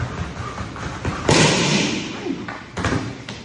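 Bare feet thumping on the floor while running in place, then one sharp, loud slap of two handheld kick paddles clapped together a little under one and a half seconds in, the signal to drop to the floor; a few more thuds follow near the end.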